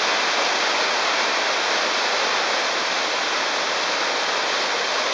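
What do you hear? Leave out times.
Waterfall pouring into a rock pool: a steady rush of falling water.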